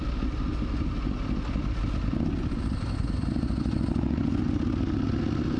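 Motorcycle engines running through city traffic: the rider's own bike mixed with the loud exhaust of a Harley-Davidson chopper riding just ahead. The engine note rises a little about halfway through.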